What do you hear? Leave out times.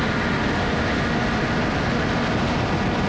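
Sport compact race car's engine running hard at racing speed, heard on board the car.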